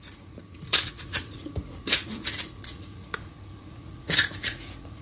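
Kitchen knife slicing through a raw onion held in the hand, a run of irregular crisp cuts.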